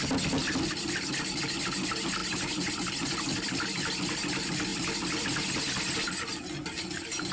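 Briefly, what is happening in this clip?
Stainless steel wire balloon whisk beating a raw egg in a glass bowl: rapid clinking of the wires against the glass over a wet sloshing.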